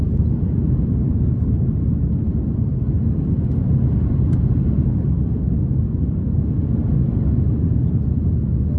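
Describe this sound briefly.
Steady low rumble of cabin noise inside an Airbus A330-900neo climbing after takeoff, the Rolls-Royce Trent 7000 engines and rushing airflow heard through the fuselage from a window seat over the wing.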